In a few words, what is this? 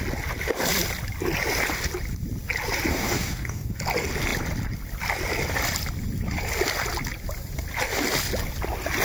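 wading footsteps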